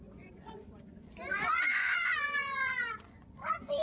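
A young child cries out in one long, loud wail that falls slightly in pitch, then gives a shorter falling cry near the end.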